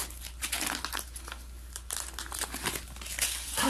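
A dog-treat bag crinkling and rustling in irregular crackles as it is handled.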